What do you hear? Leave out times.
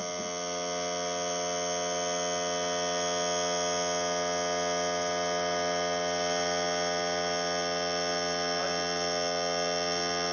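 Greenworks 40 V cordless air compressor's motor running steadily, refilling its tank.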